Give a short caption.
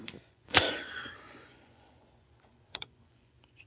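Handling noises close to a microphone.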